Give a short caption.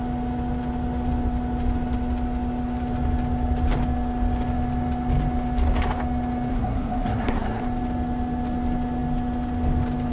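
Bus driving along a street, heard from inside.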